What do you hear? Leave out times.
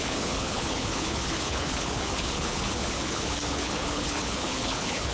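Steady heavy rainfall, an even hiss of rain that holds at one level throughout. Faint short tones come and go underneath it.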